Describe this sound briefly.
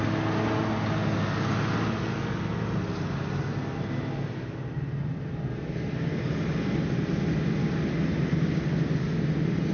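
Claas Jaguar 840 forage harvester chopping maize.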